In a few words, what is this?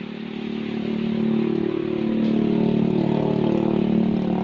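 vehicle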